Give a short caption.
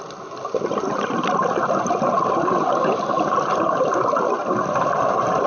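Scuba breathing heard underwater through a demand regulator: two long rushes of exhaled bubbles, with a short hiss of an inhaled breath between them.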